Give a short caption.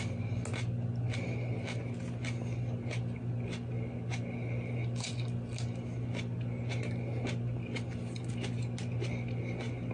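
A man chewing fresh hot pepper pods.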